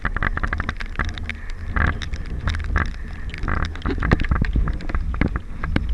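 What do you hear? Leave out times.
Wind buffeting the microphone of a hand-held camera carried by a runner, a low rumble with many irregular knocks from the camera jostling and footfalls on a wet paved path.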